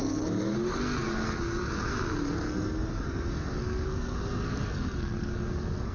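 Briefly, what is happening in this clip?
Twin-turbo Dodge Demon V8 making a drag pass on its wastegate springs alone, with the boost controller off.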